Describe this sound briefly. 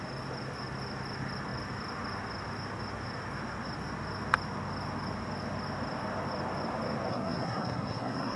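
Crickets chirping in a steady, fast-pulsing high-pitched chorus over an even background hiss, with three single sharp clicks spread through.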